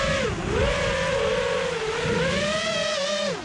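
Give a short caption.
FPV quadcopter's brushless motors and propellers whining.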